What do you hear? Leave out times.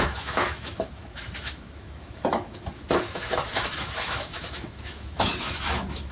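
Eggs and an egg carton being handled on a kitchen counter: soft scattered clicks and taps as the carton is opened and eggs are set down.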